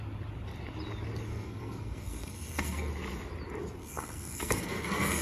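Mountain bike riding a dirt pump track. Its tyre noise on the packed dirt builds as it comes close near the end, with a light knock about four and a half seconds in, over a steady low rumble.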